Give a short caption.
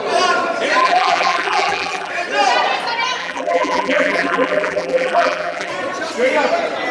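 Many spectators chattering at once in a school gym.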